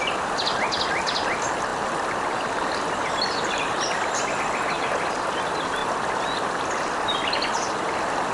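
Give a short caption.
Steady rush of running water with small birds chirping now and then: a nature ambience of a stream and birdsong.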